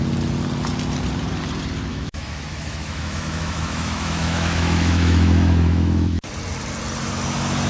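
Classic sports car engines driving past one at a time, each getting louder as it approaches: a Porsche 911's flat-six, then two Austin-Healey 3000s with their straight-six engines. The sound cuts off abruptly twice as one car gives way to the next.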